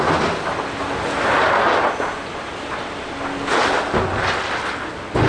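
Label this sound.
clamshell grab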